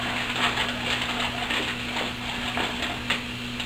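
Tilapia fillets and onion slices sizzling on the hot plates of an open George Foreman electric grill: a continuous crackle of small pops, with one sharper pop about three seconds in, over a low steady hum.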